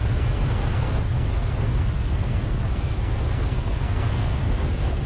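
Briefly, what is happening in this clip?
Steady wind noise buffeting the microphone of a moving car, a heavy low rumble with a hiss above it and no clear engine note.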